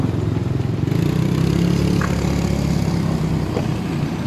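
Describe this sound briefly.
Motor vehicle engine running steadily nearby: a low, even engine hum with a slowly shifting pitch.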